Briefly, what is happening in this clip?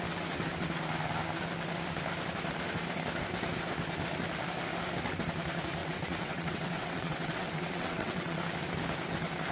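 Nitromethane-fuelled supercharged Hemi V8 of a Funny Car dragster idling steadily through a pit warm-up: a loud, even drone with no revving.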